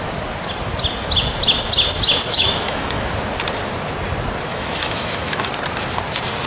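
A songbird singing a rapid series of repeated high notes for about two seconds, growing louder toward the end, followed by a few light clicks.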